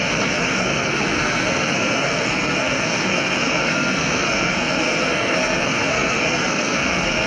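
Five-segment solid rocket booster of NASA's Space Launch System firing in a horizontal static test, about half a minute into its burn. Its exhaust makes a loud, steady noise spread across all pitches, holding an even level throughout.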